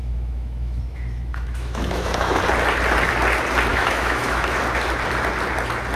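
Small audience applauding: clapping starts abruptly about one and a half seconds in, holds for about five seconds, then fades out near the end, over a steady low hum.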